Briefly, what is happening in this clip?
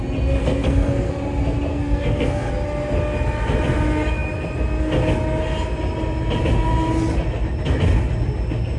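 Enoden electric train running, heard from the cab: a steady low rumble of wheels on rail with a motor whine that rises slowly in pitch as it gathers speed. Irregular clicks sound from the wheels over the track.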